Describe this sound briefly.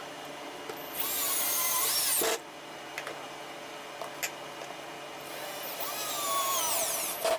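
Cordless drill driving screws into wood.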